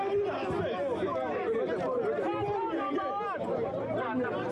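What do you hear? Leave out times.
A dense crowd of many voices talking over one another, loud and steady throughout.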